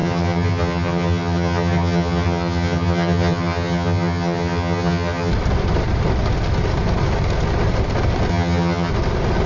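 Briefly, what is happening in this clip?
Heavy rain falling on a car's roof and windshield, heard from inside the cabin over the steady low rumble of the car. The noise stays even throughout.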